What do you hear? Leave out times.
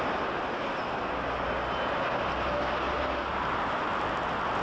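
Steady street traffic noise: a continuous hum of passing road vehicles with no single event standing out.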